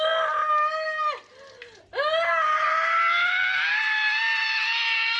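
A person screaming during an exorcism: a couple of shorter high cries, then from about two seconds in one long wail that slowly rises in pitch.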